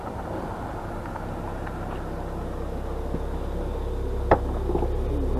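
A car's engine running as the car pulls up close, its low hum growing gradually louder, with a single sharp knock about four and a half seconds in.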